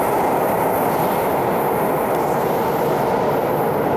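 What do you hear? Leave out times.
São Paulo Metro G-fleet electric subway train pulling out of the station.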